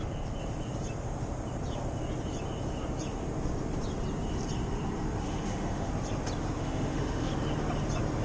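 Steady low engine rumble, from the moored charter boat's engine running at idle, with birds chirping in short repeated calls over it.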